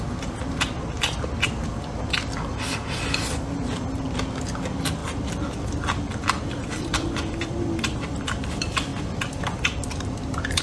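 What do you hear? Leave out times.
Close-miked eating: wooden chopsticks clicking against a ceramic rice bowl again and again while rice and braised pork are chewed, over a low wavering tone underneath.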